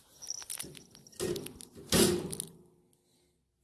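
Knocks, clatter and rustling from handling around a wire shopping cart, with two louder thumps about a second and a half and two seconds in.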